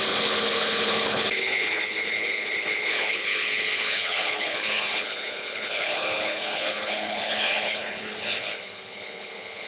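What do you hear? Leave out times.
An electric woodworking power tool running steadily and working wood.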